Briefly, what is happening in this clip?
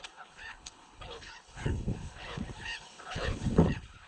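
A flock of snow geese calling as it comes in, many overlapping high honks and yelps, with gusts of wind buffeting the microphone.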